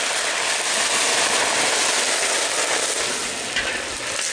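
Cut eggplant pieces frying in hot oil in a large iron karahi: a loud, steady sizzling hiss, just after the wet pieces have gone into the oil.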